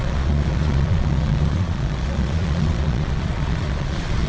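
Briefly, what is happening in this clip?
Heavy rain on a moving car, heard from inside the cabin: a steady low rumble of road and engine noise under the hiss of rain on the roof and windshield.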